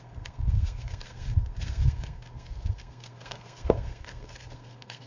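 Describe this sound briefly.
Hands crushing and digging through crumbled reformed gym chalk in a tub: soft muffled thuds of fingers pressing into the powder and a grainy rustle, with a few sharp snaps as chunks break.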